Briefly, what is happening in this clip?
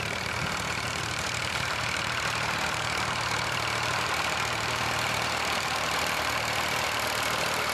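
Tractor engines running steadily under load while pulling ploughs. The engine note changes abruptly a few times as the sound switches from one tractor to another.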